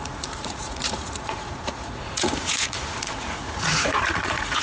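Hand trowel digging and scraping through compost mixed with dry leaves: scattered scrapes and rustles, a sharp scrape about two and a half seconds in and a quick run of crackling scrapes near the end.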